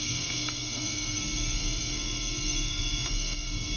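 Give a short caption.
Small electric circulation pump running steadily, a low hum with a steady mid tone.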